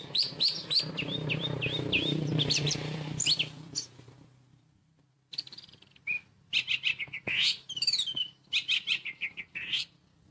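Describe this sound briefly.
Orange-headed thrush singing: bursts of quick, high whistled and twittering phrases broken by short pauses.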